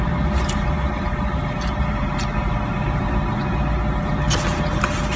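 A plastic fork clicking a few times against a takeout food container while someone eats, the sharpest click near the end, over a steady low hum.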